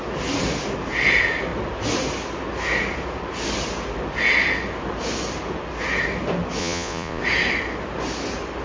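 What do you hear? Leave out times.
A woman's forceful, paced breathing during a fast yoga core exercise, inhaling as the knees come in and exhaling as the legs extend.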